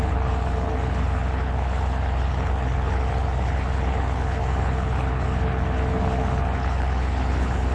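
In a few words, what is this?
paramotor engine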